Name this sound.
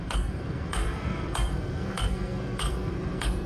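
hammer on anvil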